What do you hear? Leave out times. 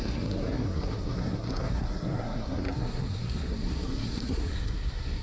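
Motorcycle engine running as the bike rides along a wet road, with wind buffeting the microphone.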